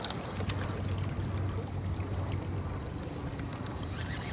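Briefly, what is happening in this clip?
Water lapping and trickling against a boat's hull over a steady low hum.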